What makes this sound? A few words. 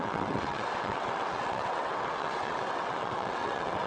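train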